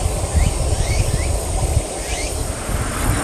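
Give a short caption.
Insects chirping while gusts of wind buffet the microphone.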